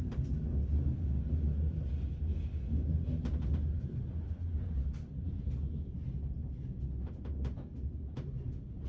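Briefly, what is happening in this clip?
Inside a moving Bombardier M5000 light rail tram: a steady low rumble of running noise with scattered clicks and knocks.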